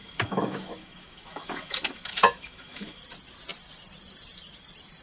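A few scattered short clicks and knocks, the loudest about two and a half seconds in, over a faint steady high tone.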